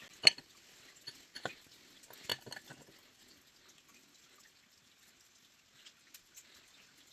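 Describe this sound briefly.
A few sharp metal-on-metal clinks of hand tools against engine parts.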